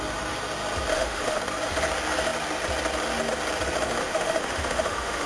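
Model railway train running past close by: a steady mechanical rattle of wheels and coaches on the track.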